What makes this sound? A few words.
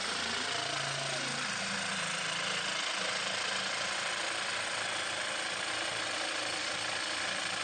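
water pump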